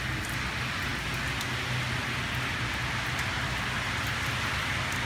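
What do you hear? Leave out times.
Steady hiss of rain falling on surfaces, with faint scattered ticks of drops and a steady low hum underneath.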